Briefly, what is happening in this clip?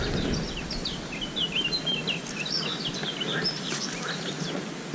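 Small birds singing.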